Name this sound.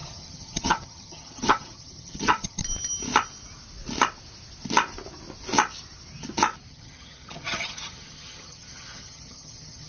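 chopping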